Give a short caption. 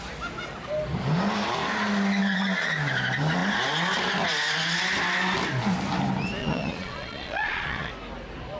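Drag-strip burnout.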